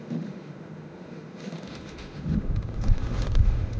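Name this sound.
handling parts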